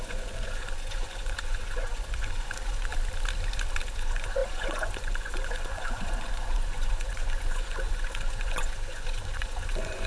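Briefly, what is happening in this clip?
Muffled underwater noise picked up by a submerged camera.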